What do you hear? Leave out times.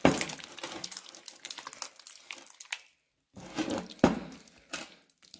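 Thick, textured slime mixed with kinetic sand being squeezed, kneaded and stretched by hand: wet squishing with a crackle of many small pops.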